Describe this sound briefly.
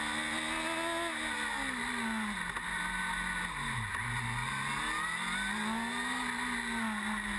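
Formula SAE race car's engine heard from onboard, revving up and falling back over and over as the car accelerates and slows between corners of an autocross course.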